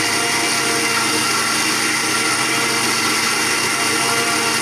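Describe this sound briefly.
Sujata electric mixer grinder switched on, running at full speed with a steady high whine and grinding noise.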